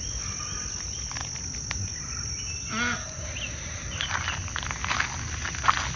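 Insects making a steady high-pitched buzz throughout. From about three and a half seconds in, footsteps crunch on a gravel path.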